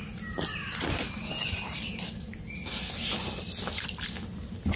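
Several short bird chirps that glide in pitch, with a soft knock about a second in and a louder thump near the end.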